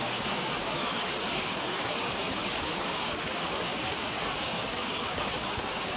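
Rain falling steadily, an even hiss with no thunder or single impacts.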